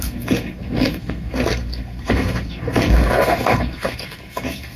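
Crunchy Doritos tortilla chips being chewed close to the microphone: a run of crisp crunches, about three a second, the sharpest about two-thirds of the way in.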